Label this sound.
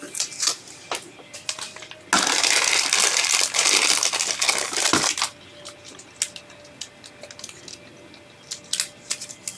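plastic wrapping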